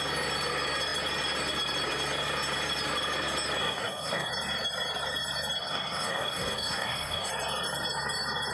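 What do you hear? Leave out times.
Borewell drilling rig running steadily, with water blasting out of the casing around the drill pipe: the bore has struck water.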